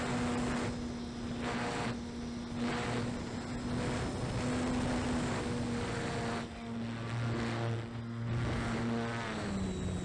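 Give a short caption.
Parkzone S.E.5a model biplane's electric motor and propeller, heard from on board over wind rush. The motor runs at a steady pitch that steps up and down several times with throttle changes.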